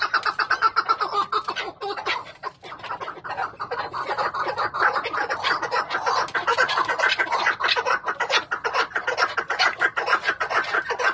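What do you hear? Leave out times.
Chukar partridges calling.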